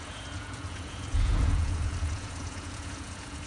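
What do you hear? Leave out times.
Fish and mustard-green soup simmering in a covered stainless steel pot, a steady soft bubbling hiss.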